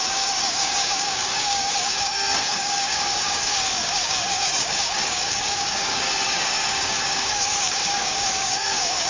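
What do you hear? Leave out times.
An Ozito combination bench grinder and linisher running, its sanding belt grinding paint and burrs off short steel tube inserts.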